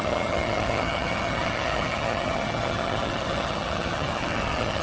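Electric power soft top of a 2001 Porsche Boxster running as the top closes: a steady faint motor whine over a low even hum.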